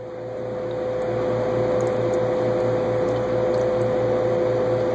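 Carbon dioxide from fermentation bubbling out of a plastic tube into water in a glass vase: a steady, continuous bubbling that builds over the first second or so and then holds level, with a steady hum underneath.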